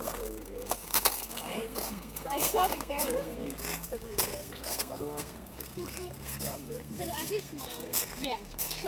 Chartres, France - Tourists behind the cathedral
Cathedral of Chartres - In the gravels bordering the cathedral gate, people walk quietly. A group of American tourists achieves a long selfie session, which requires appreciation and approval of every protagonist. We are simply there in the everyday sound of Chartres.
31 December 2018